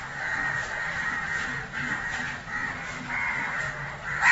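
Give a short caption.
Crows cawing repeatedly.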